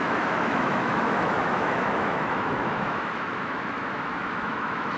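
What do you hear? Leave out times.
Stadler diesel multiple unit approaching and passing close by, its engine and wheel noise building to a clatter of wheels over the rail joints as it goes under.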